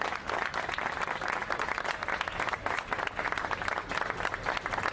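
A crowd applauding, many hands clapping in a dense, continuous patter.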